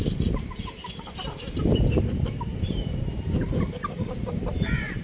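Chickens clucking softly, with a few short high calls, one of them about four and a half seconds in, over loud low rustling noise.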